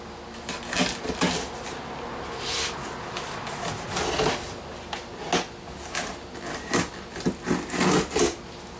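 Packing tape being slit and peeled off a cardboard box, then the box flaps pulled open: a string of short rips, scrapes and rustles, loudest near the end.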